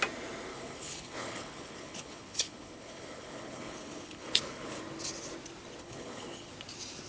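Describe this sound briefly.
The tight-fitting knurled brass top of a brass-tube pellet holder being twisted on its tube.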